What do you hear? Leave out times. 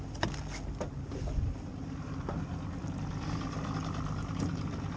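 Yamaha 60 outboard motor running steadily. A few sharp knocks come over it.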